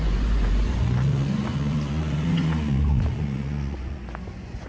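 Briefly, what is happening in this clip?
A car driving past.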